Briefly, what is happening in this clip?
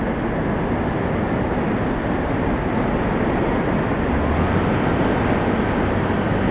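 Steady loud rush of airflow and motor noise picked up by an onboard camera on an aircraft in flight.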